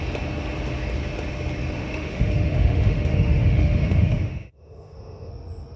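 Stormy night: a steady hiss of rain and wind, with a low rumble swelling about two seconds in. It cuts off abruptly about four and a half seconds in, leaving faint insects chirping.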